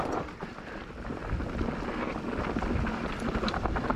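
Mountain bike riding down a dirt forest trail: wind rushing over the camera microphone and tyre noise, with frequent short clattering knocks from the bike over the rough ground.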